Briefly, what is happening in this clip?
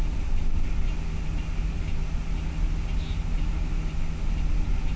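Inside a bus cruising on a highway.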